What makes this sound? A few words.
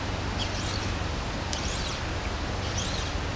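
bird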